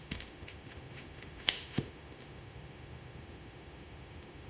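A plastic mascara tube being handled and opened, giving a few faint clicks, the two sharpest close together about two seconds in, over near silence.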